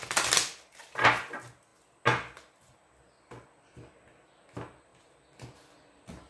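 A deck of tarot cards being shuffled by hand, a rustling flutter of cards for about a second, then two sharper slaps and a run of about six lighter taps as the deck is cut and the piles are set down on a cloth-covered table.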